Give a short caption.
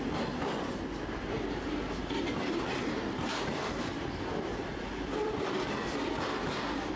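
Loaded open box wagons of a freight train rolling past, a steady rumble broken by irregular clicks and clunks as the wheels pass over rail joints.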